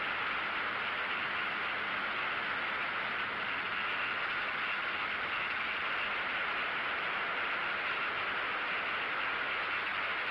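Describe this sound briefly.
DJI F550 hexacopter's six motors and propellers running steadily while it hovers, heard as a loud, even rushing noise through the camera mounted on the craft.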